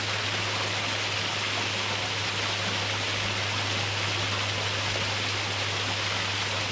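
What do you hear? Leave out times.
Small waterfall cascading steadily: a constant hiss of falling water, with a faint steady low hum underneath.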